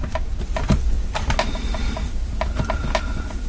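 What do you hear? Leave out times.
Plastic wire nut being twisted back and forth by hand on twisted mains wires, giving an irregular run of small clicks and ticks. The nut will not unscrew; turning it only tightens the wires.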